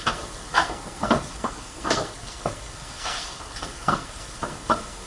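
Hand tools clicking and knocking on metal while a supercharger is being bolted in: about a dozen short, irregularly spaced clicks.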